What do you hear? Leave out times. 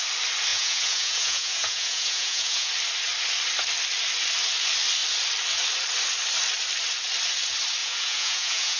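Chopped onion, celery and minced meat sizzling steadily in oil in a frying pan over high heat.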